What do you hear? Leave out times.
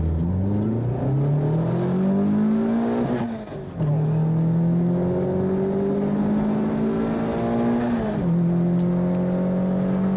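Renault Clio RS 2.0 16-valve four-cylinder engine on a Supersprint exhaust (sports metal cat, centre and rear silencers), heard from inside the cabin while driven hard. The engine note climbs and drops back sharply several times, holds high at around 6,000 rpm.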